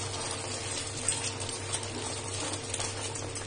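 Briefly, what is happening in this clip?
Egg and roti frying in oil in a pan: a steady sizzle full of small crackles and pops.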